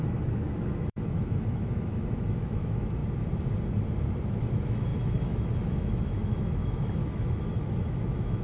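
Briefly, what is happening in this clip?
Steady low rumble of a car's engine and tyres heard from inside the cabin while driving slowly over bumpy roads.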